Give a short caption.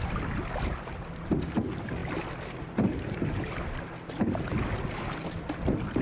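Wind buffeting the microphone over open water from a canoe, with irregular splashes and sloshing of water against the boat.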